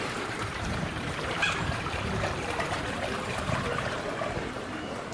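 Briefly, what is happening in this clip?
Water trickling and running steadily through a shallow man-made pond.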